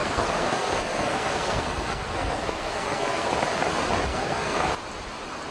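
Hurricane wind and surf rushing as a steady, even noise, which drops abruptly to a quieter level about four and a half seconds in.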